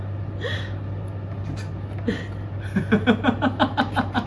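A pet drying box's fan running with a steady low hum; about two and a half seconds in, a person laughs briefly in a quick run of short ha-ha sounds.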